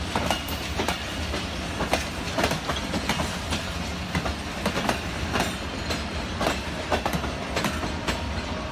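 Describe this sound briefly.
Pakistan Railways passenger coaches rolling past: a steady low rumble with many sharp clicks of the wheels running over rail joints.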